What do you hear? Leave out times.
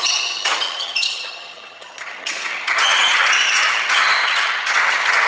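Badminton rally: sharp racket strikes on the shuttlecock and short high squeaks of court shoes on the floor.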